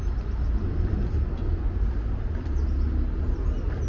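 Outdoor city ambience: a steady low rumble of distant traffic, with faint high bird chirps now and then.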